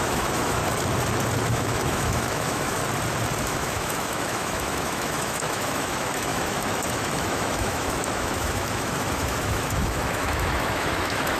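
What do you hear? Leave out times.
Heavy rain falling steadily in a thunderstorm, a dense even hiss, with a few sharp ticks from drops hitting close by.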